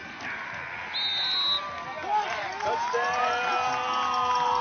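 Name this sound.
crowd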